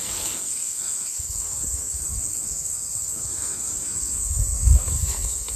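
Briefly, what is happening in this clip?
Steady high-pitched chirring chorus of insects in the grass.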